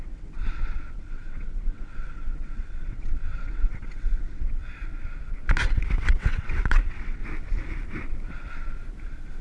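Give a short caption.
Wind and tyre noise of a hybrid bicycle rolling along a paved trail, picked up by a camera on the moving bike, with a steady low rumble throughout.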